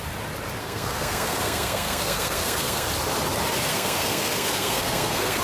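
Small waves breaking and washing up on a sandy shore, the surf swelling louder through the middle and easing near the end, with wind buffeting the microphone.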